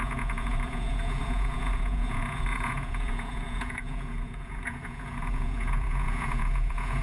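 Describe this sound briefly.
Steady rush of wind over a camera mounted on a tandem hang glider's wing as it glides low over a field.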